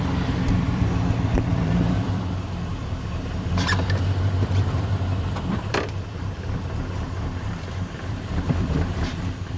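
GMC Sierra pickup's 5.3-litre LS V8 running at idle, a steady low hum whose note shifts about two seconds in, with a few sharp clicks over it.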